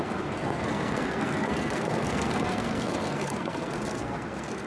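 Dense, rumbling noise texture from the closing ambient-industrial score, with a faint steady high tone and a few scattered clicks, beginning to fade out near the end.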